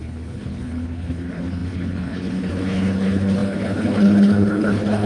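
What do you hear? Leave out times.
Red Rattler F-set electric train pulling away from the platform and passing close by, growing louder throughout. Its traction motors hum in a gently rising pitch over the rumble of the wheels as it gathers speed.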